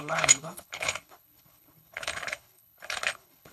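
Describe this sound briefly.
Massey Ferguson tractor differential's bevel gears clicking metallically as the differential is turned by hand.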